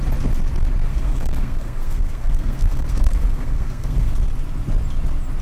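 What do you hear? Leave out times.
Ashok Leyland 1613 truck's diesel engine running under way, heard from inside the cab as a loud, steady low drone.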